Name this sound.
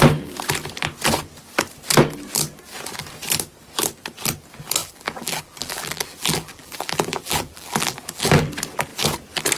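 slime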